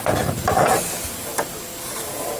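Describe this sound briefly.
Elna Excellence 680+ sewing machine's automatic needle threader being worked: a couple of faint clicks.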